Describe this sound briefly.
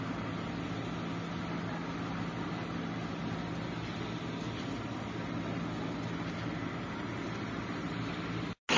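Steady low hum of the berthing ferry's engines across the harbour water, with one level droning tone.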